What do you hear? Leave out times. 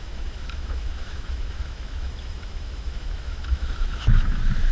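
Wind buffeting the microphone as a steady low rumble.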